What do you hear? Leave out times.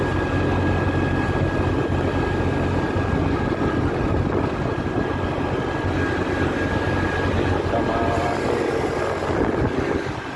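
Motor scooter engine running steadily as it rides along, with wind rushing over the microphone.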